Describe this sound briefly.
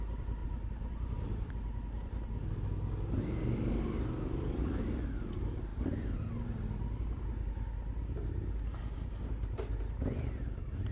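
Adventure motorcycle engine running along a rough dirt single-track trail, with a steady low rumble and revving up and easing off several times. A few sharp knocks from the bike going over the rough ground.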